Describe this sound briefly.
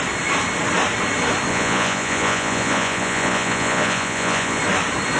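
K-36 narrow-gauge steam locomotive working hard on a heavy tonnage train, heard from inside its cab: a steady, rhythmic exhaust beat under a constant hiss of steam and running noise.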